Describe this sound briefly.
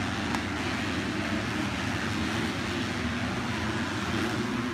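Motocross race bikes' engines revving hard around the track, the pitch rising and falling as riders open and close the throttle and shift, with several bikes overlapping.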